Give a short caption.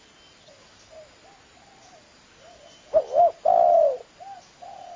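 Spotted dove cooing.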